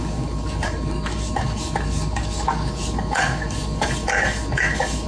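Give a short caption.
Blended marinade being poured from a plastic food processor bowl into a stainless steel mixing bowl, with a string of light, irregular clicks and taps as the bowl and spoon knock against the metal.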